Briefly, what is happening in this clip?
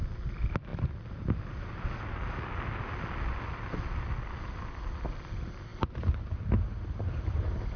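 Fireworks shells bursting far off: an irregular string of booms and sharp reports, over a steady low rumble of wind on the microphone.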